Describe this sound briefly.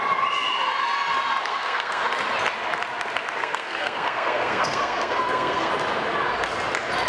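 Echoing indoor volleyball-gym ambience: repeated thuds of volleyballs bouncing and being hit on and over a hardwood court, with players' and spectators' voices and short high squeaks in the large hall.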